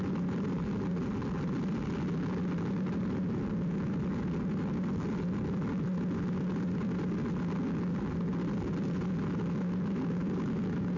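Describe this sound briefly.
Green Mamba jet car's jet engine running steadily at full power on afterburner, a continuous loud roar that holds level without letting up.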